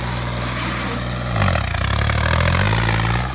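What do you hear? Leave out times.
New Holland 3630 tractor's three-cylinder diesel engine running under way at low speed, its revs rising and dropping back again several times.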